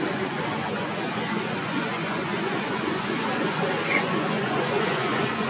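Steady outdoor background noise, an even hiss, with one brief faint high chirp about three and a half seconds in.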